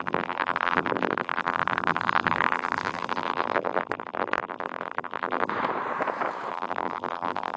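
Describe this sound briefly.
Strong gusty wind buffeting the microphone: a loud rushing noise with rumbling thumps, swelling and easing with the gusts.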